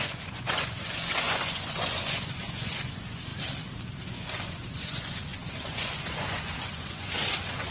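Wind buffeting the microphone: a steady rushing noise with a low rumble, swelling in gusts every half second to a second.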